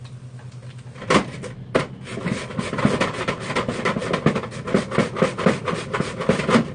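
Korean radish being julienned on a handheld radish slicer over a glass bowl: quick repeated slicing strokes, several a second, starting about a second in.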